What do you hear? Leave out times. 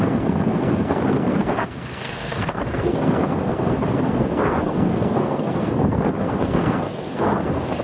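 A mini bike's small engine running while riding, mixed with heavy wind noise rushing over the helmet-mounted microphone.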